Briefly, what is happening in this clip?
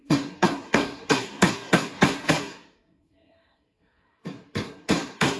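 A hammer driving grooved wooden dowels into the corner joint of an old window sash.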